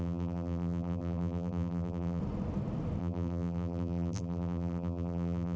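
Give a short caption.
Steady cabin drone of an Airbus A319 airliner on approach, heard from a window seat beside the wing: jet engines and airflow in a constant rumble with a low hum, unchanging throughout.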